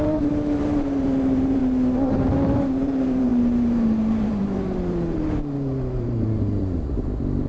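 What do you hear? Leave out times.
Kawasaki Ninja ZX-6R inline-four engine running at high revs.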